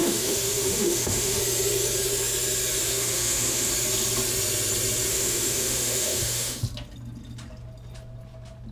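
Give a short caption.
Kitchen tap running into an empty stainless steel sink as the basin is rinsed out.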